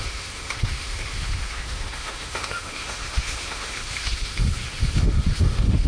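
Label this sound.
wind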